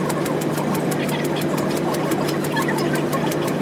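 Micro quadcopter with a springy telescopic leg hopping continuously, sped up fourfold: a fast, even clatter of about eight ticks a second over a steady motor hum.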